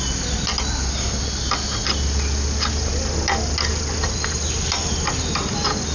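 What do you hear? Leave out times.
Scattered light metallic clicks and taps as the Royal Enfield's cam gears are turned and rocked by hand and a spanner is set on a gear nut, checking the gear mesh while the cam gear backlash is adjusted. A steady high-pitched buzz runs underneath.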